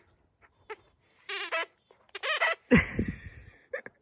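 Squeaker in a plush dog toy squeaking twice as a large dog bites down on it, each a short wavering high squeal, followed about three seconds in by a louder, lower sound.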